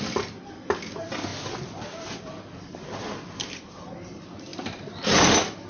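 Industrial sewing machine stitching through a thick shaggy rug in slow, stop-start runs, with a steady hum at first and a quieter stretch in the middle. A loud rush of noise comes near the end.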